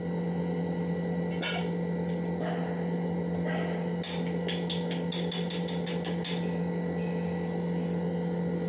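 Whole-wheat flour tipped from a mug into a stainless steel bowl, with a few light knocks, then a quick run of about eight taps as the upturned mug is knocked to shake out the last of the flour. A steady electrical hum runs underneath.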